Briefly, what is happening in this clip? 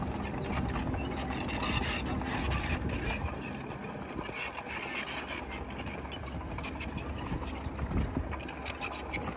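Engine of a tracked earthmoving machine running steadily as it pushes and levels soil.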